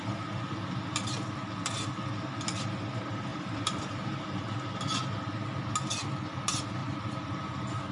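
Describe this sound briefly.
A spatula stirring a thick meat-and-vegetable stew in a wok, with about a dozen irregular scrapes and clinks against the pan. A steady hum runs underneath.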